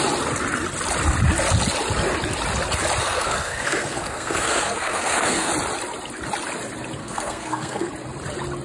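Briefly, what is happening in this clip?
Swimming-pool water splashing and sloshing steadily as a child swims through it.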